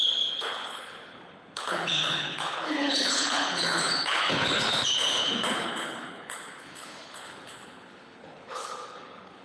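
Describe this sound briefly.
Plastic table tennis ball clicking off rackets and the table, each hit ringing briefly.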